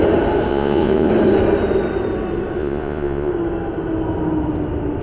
Sound effects > Vehicles
Tram00055972TramPassingBy
city, field-recording, tram, transportation, vehicle